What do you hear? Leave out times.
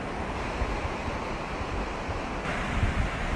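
Surf breaking and washing up on a sandy beach, a steady rush.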